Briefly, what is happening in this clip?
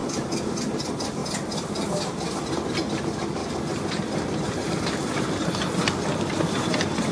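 Ridable-scale model of a Norfolk & Western class A steam locomotive running out of a stone tunnel and past close by.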